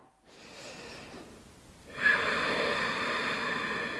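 A woman breathing audibly while holding a yoga pose: a faint inhale, then a long, steady exhale starting about two seconds in.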